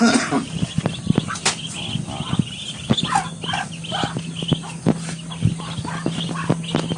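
Ducklings peeping, short high chirps scattered throughout, over many sharp clicks and scuffs from footsteps on the dirt. There is one loud, short, noisy burst about a quarter of half a second in.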